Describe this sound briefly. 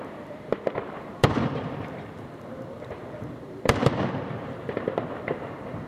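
Fireworks display.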